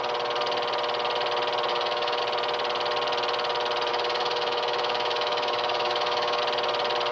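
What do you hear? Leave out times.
Movie film projector running: a steady motor hum and mechanical chatter with a few fixed tones, unchanging throughout.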